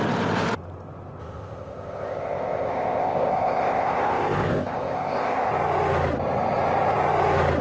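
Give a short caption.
Mercedes-AMG G 63's 4.0-litre twin-turbo V8 running and accelerating, its note rising and falling across several abrupt cuts.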